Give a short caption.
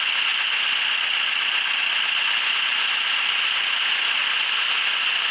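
Farm tractor engine running steadily at low speed while its front-end loader is worked.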